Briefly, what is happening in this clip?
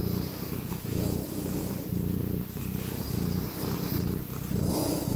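Black-and-white domestic cat purring close up while being stroked: a low, steady purr that swells and eases in slow waves with each breath.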